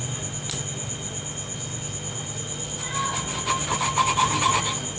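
A small steel tin pressed and twisted through thinly rolled semolina dough against the board, cutting out golgappa rounds. Its rim makes a run of faint scraping, rubbing strokes a few seconds in, with one light click about a second in.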